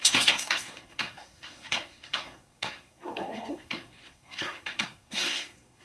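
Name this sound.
dog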